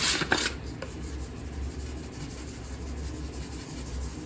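A few light clicks in the first second, then a spice shaker being shaken over a bowl of cut sweet potatoes, a faint scratchy rattle.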